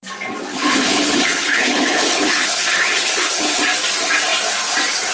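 Toilet flushing: a rush of water starts suddenly just after the opening and grows louder about half a second in, then runs on with a gurgle.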